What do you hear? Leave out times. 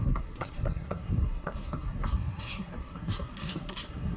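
Steel trowel scraping and knocking on mortar and stone blocks while a stone parapet wall is laid: a run of short, irregular scrapes and taps, with wind rumbling on the microphone.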